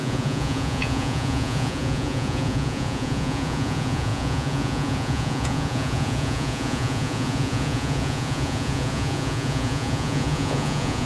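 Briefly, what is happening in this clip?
Steady low drone like a kitchen ventilation fan running, with a few faint clicks.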